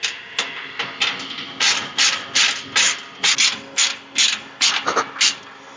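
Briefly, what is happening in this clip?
Socket ratchet wrench clicking as a duct clamp nut on the engine bleed valve is run down by hand.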